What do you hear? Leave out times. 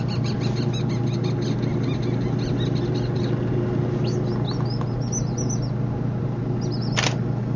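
Baby monkeys giving strings of short, high-pitched chirps in several bouts, over a steady low hum.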